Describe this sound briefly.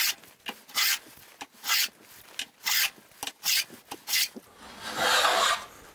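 A Stanley No. 55 combination plane cutting an ogee profile along a board's edge, its iron shaving the wood in repeated passes. A few longer strokes come first.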